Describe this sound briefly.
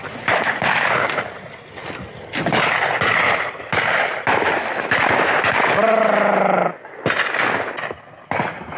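Beaters calling out in long, drawn-out wordless shouts as they push through cover, over the crackle and snap of dry stalks being trampled and brushed aside.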